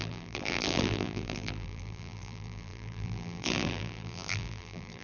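Two sharp metal knocks, about three seconds apart, with a few lighter clinks between them, from tools and differential parts being handled on a steel workbench. A low steady hum runs underneath.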